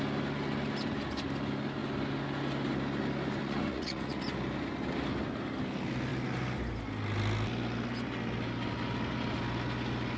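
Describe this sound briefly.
Fiat 640 tractor's four-cylinder diesel engine running steadily under load while pulling a mounted plough through the soil.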